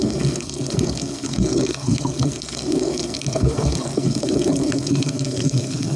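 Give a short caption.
Water sloshing and churning around a snorkeller's camera, heard muffled with most of the sound low down, with scattered small clicks throughout.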